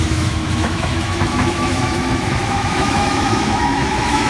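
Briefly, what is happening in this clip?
Double-deck electric suburban train pulling out along the platform.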